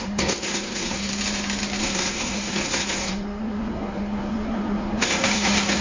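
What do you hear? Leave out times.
MIG welder laying short spot and tack welds on sheet steel.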